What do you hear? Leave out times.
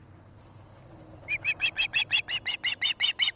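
Osprey calling.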